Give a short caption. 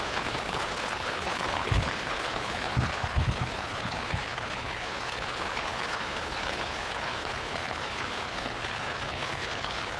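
Steady heavy rain falling, heard from under an umbrella with the drops hitting the canopy overhead.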